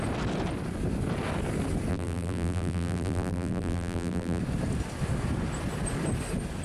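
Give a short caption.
Steady rush of wind and road noise from a moving pickup truck, heard from its open bed.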